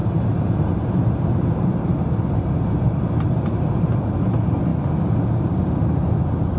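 Steady low rush of airliner cabin noise, the drone of engines and airflow heard from inside the cabin, with a few faint ticks in the middle.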